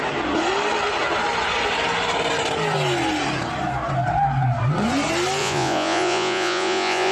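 A car's engine revving hard during a drifting burnout. Its pitch dips about halfway through, climbs back and then holds high, while the tyres squeal and skid under wheelspin.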